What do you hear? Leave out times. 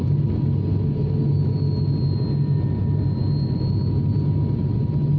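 Cabin noise of an ATR 72 turboprop on landing: the engines and propellers drone steadily with a constant high whine.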